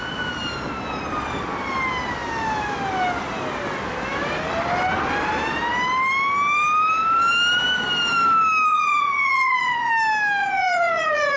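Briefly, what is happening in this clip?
Police car siren on a slow wail.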